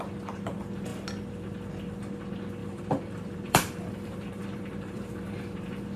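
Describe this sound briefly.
Light, scattered clicks and taps of utensils and dishes over a faint steady hum.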